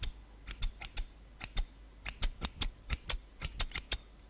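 Metal scissors snipping close to a condenser microphone: sharp, crisp snips, about four a second, with short pauses between runs.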